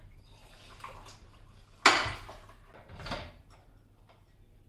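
Manual lever citrus press squeezing orange halves: a sharp clack as the press comes down about two seconds in, then a softer wet sound about a second later.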